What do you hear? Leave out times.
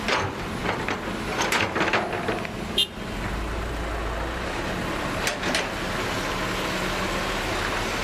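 Hitachi hydraulic excavator's diesel engine running steadily under load while it digs and swings, with scattered sharp clanks and scraping from the bucket in soil and rock.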